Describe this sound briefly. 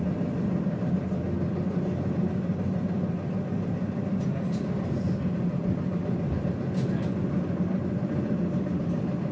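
Cabin ride noise of a ZiU-682GM1 trolleybus under way: a steady low hum from the traction drive over road and tyre noise, with a few short knocks and rattles from the body.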